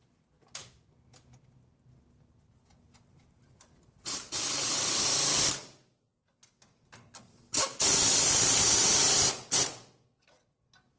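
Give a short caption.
Light clicks and knocks of metal brake parts being handled.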